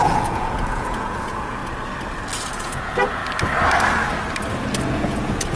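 Ford F-150 pickup heard from inside the cab while driving: steady low engine and road rumble. A short loud tone sounds right at the start.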